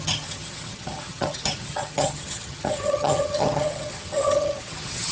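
Marker pen writing on a whiteboard: faint quick strokes, with a few short squeaks about three seconds in.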